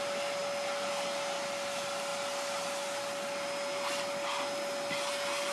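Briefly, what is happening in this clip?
An electric motor running steadily.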